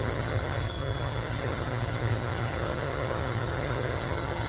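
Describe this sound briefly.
Deep, loud rumbling drone from a psychoacoustic sound installation played over loudspeakers, a heavy low rumble that swells and eases under a fainter hiss.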